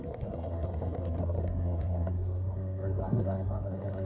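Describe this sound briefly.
Players shouting in the distance.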